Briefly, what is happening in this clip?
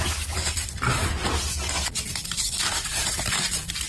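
Blocks of reformed gym chalk crunching and crumbling in the hands, an irregular run of crisp crackles with a few louder snaps, over the soft rustle of loose chalk powder.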